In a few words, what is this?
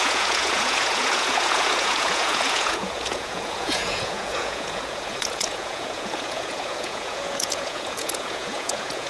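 stream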